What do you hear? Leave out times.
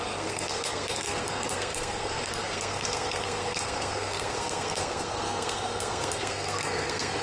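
Jaggery-sweetened wheat-and-semolina dough pieces deep-frying in hot oil: a faint, steady sizzle with scattered small pops and ticks.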